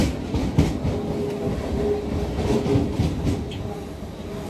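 Inside an NS Sgmm Sprinter electric multiple unit running along the track: a continuous rumble, with wheels clacking sharply over rail joints and points several times in the first second and a steady whine underneath. The sound grows quieter near the end.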